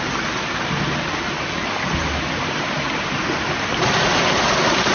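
Steady rush of running water, an even hiss that gets abruptly louder about four seconds in.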